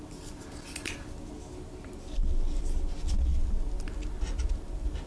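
A dual-tip brush marker is uncapped with a sharp click about a second in, then stroked across paper in a swatch. From about halfway, low rumbling handling sounds come through the desk, the loudest part.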